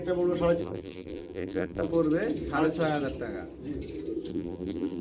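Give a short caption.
Racing pigeons cooing in a loft: a steady low cooing from several birds, with men's voices talking over it at times.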